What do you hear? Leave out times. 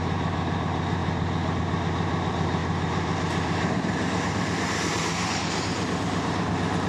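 An Lxd2 narrow-gauge diesel locomotive's engine working hard under load as it struggles on wet rails to pull four empty standard-gauge wagons on transporters.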